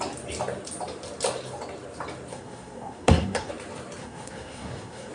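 Handling and squeezing a plastic shampoo bottle while lathering a wet dog's fur, with scattered small clicks and knocks; about three seconds in, one sharp knock as the bottle is set down on the floor.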